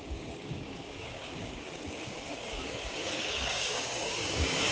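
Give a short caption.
A motor vehicle passing close by.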